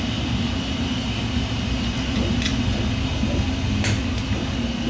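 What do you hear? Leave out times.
Sharp hard-plastic clicks and taps as 3D-printed plastic model parts are handled and pushed together.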